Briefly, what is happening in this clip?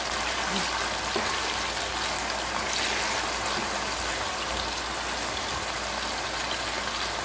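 Diced potatoes deep-frying in hot oil: a steady sizzle with scattered small crackles.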